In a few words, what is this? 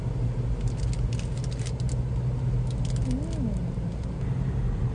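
car interior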